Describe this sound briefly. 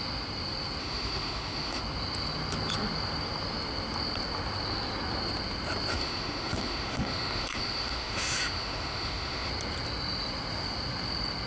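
Scattered sharp clicks and knocks from hand work with a small tool at a car's door sill plate, a few of them much louder than the rest. Under them runs a steady high-pitched hum like night insects.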